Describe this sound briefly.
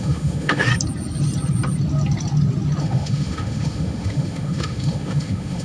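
Water lapping and dripping against a floating bamboo raft.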